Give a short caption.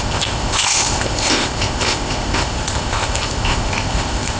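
Close-up eating by hand: small wet chewing clicks throughout.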